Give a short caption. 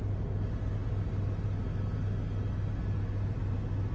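Helicopter in steady cruising flight heard from inside the cabin: a loud, unchanging drone of engine and rotors with a strong low hum.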